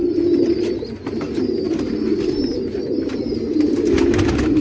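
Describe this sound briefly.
Several domestic pigeons cooing continuously in a loft, their low calls overlapping, with a few brief knocks.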